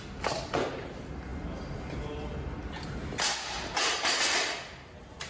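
Loaded Olympic barbell during warm-up lifts: several sharp knocks and clanks of the bar and plates, the loudest just before half a second in and again about halfway through, over a low steady gym hum.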